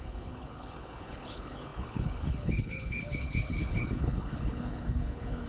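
Loud, uneven low rumble throughout, with a bird's quick trill of repeated high notes lasting about a second, starting about two and a half seconds in.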